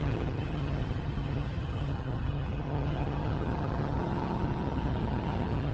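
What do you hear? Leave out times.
Honda SH150i single-cylinder scooter ridden through city traffic: steady engine and road noise mixed with the sound of surrounding cars and buses.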